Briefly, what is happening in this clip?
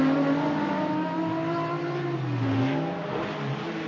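Ford Capri RS 3100 Group 2 race cars with Cosworth GAA 3.4-litre DOHC V6 engines at racing speed, revving up through the gears and dropping back on the lift.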